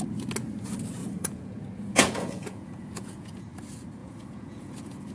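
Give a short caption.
Clear plastic toy packaging and its cardboard box being handled and opened: crinkling and rustling with scattered sharp clicks and snaps.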